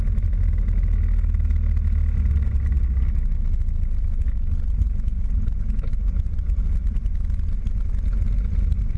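Excelsior-Henderson V-twin motorcycle running at cruising speed, its low engine rumble mixed with heavy wind buffeting on the bike-mounted microphone.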